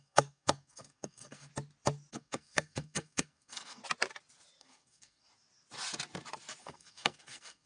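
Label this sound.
bamboo chopping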